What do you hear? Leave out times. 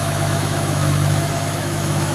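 Massey Ferguson 254 4WD tractor's diesel engine running steadily under load as it pulls a cultivator through flooded paddy mud.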